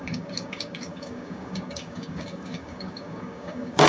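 Hands handling a radio-control truck on a workbench: faint light clicks, then a short loud burst of scraping noise about three and a half seconds in.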